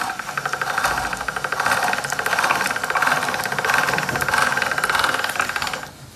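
Hand-cranked Cuisinart pasta machine rolling a sheet of dough between its steel rollers, its gears giving a fast, steady rattle of clicks that stops about five and a half seconds in.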